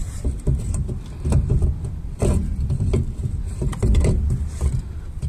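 Metal clinks and knocks of a painted metal multi-hole adapter wheel being turned and shifted against a car's wheel hub to line its holes up with the studs, the loudest knock about three and a half seconds in, over a low rumble.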